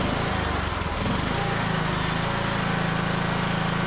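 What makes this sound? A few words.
lawn tractor engine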